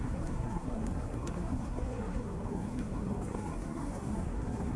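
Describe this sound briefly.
A vehicle driving at speed: a steady low rumble of road and wind noise.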